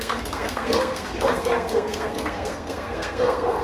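Dogs barking in a rapid run of short, sharp barks, a few each second, with people talking underneath.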